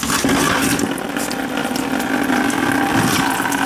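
Engine coolant draining from a car radiator and splashing steadily into a plastic bucket, the flow starting about half a second in.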